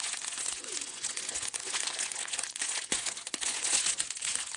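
Clear plastic wrapping crinkling continuously as hands squeeze and turn a wrapped bundle of bagged diamond-painting drills, with many small crackles.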